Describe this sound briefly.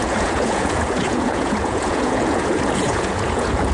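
River water flowing and rushing steadily, with a few faint, brief splashes now and then.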